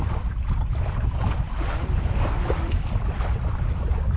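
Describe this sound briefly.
Wind buffeting the microphone in a steady low rumble, with water noise around a small open boat on the sea.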